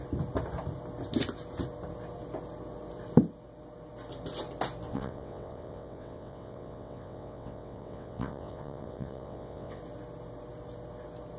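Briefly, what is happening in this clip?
Kittens scampering and tussling on a hard floor and bath mat: scattered light thumps, scuffs and knocks.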